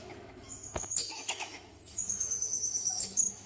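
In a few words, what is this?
marmoset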